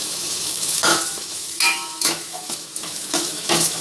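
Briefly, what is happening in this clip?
Onion-tomato masala sizzling in a stainless steel pot.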